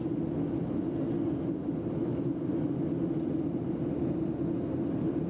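Steady cabin drone of a Boeing 737-700 in the climb: its CFM56 turbofan engines and the rush of air over the fuselage, heard from a seat over the wing, with the most energy in a low hum.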